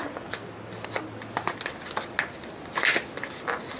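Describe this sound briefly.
Paper gift wrapping rustling and crinkling in scattered light scrapes and taps as fingers work at a wrapped box, picking at the paper without tearing it.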